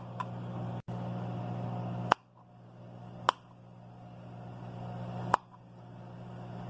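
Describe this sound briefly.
Kitchen knife cutting through boiled green bananas and tapping a plastic cutting board.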